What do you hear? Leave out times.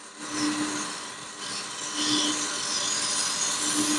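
Metalworking machine cutting into an S44 engine block, with a metallic squealing ring.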